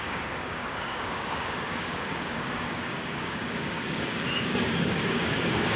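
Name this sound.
level crossing bell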